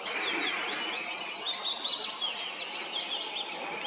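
A small songbird singing a quick, jumbled run of high chirping notes for about three seconds. It is faint, over a steady hiss of forest background.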